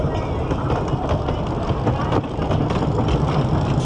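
Wooden roller coaster train rolling along its wooden track toward the lift hill: a steady low rumble from the wheels with irregular clacks and knocks.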